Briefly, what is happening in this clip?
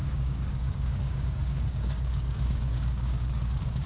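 Triple Mercury Racing 1350 twin-turbo V8 engines of a Fountain 47 powerboat running steadily at low cruising speed, a constant deep drone.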